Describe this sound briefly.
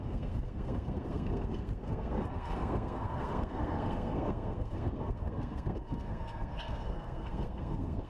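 Steady wind rushing over the microphone of a GoPro on a moving bicycle, mixed with tyre and road noise.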